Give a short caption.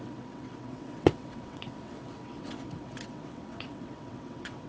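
Cat biting and chewing at close range: scattered small clicks.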